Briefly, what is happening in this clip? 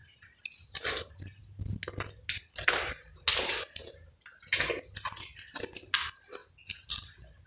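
Footsteps crunching on grit and debris, an irregular run of short scraping steps at walking pace, with low rumbling handling noise on the microphone.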